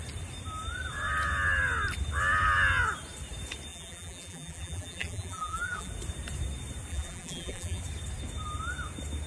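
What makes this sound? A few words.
crow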